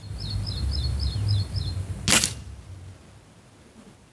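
Cometa Fusion spring-piston air rifle fired once: a single sharp crack a little over two seconds in, after a low rumble.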